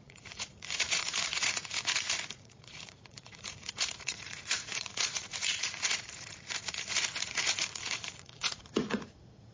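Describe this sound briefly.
Plastic 3x3 puzzle cube being turned fast by hand.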